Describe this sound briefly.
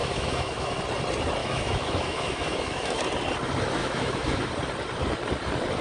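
Old first-generation Yamaha Cygnus scooter's single-cylinder engine running steadily while riding along the road, under a rush of wind and road noise.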